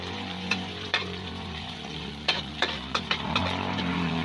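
Onion and garlic sizzling in hot oil in a wok, stirred with a metal spatula that clinks and scrapes against the pan. A low steady hum runs underneath and fades out just after the end.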